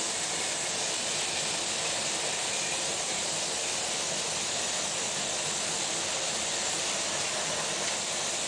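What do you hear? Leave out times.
Steady hiss of a spray gun spraying continuously, as used in spray-on chrome application, with no break or change in level.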